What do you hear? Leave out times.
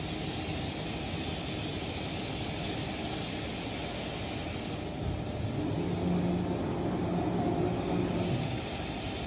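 Steady running noise of woodworking shop machinery.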